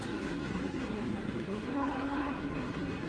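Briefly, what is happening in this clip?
Broad-gauge trains running past with a steady rumble and clickety-clack of wheels over rail joints. Diesel locomotive horns sound several times.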